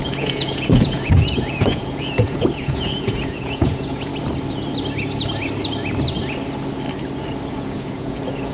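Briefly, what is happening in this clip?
Birds singing in clusters of quick downward chirps, over a steady low hum.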